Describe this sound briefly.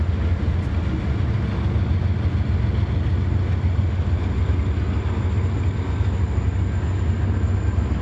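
Diesel freight locomotives rumbling slowly past at close range.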